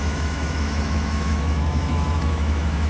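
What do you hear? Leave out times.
A 1996 Chevy Silverado's engine idling with a steady low rumble while the front wheels are steered toward full lock.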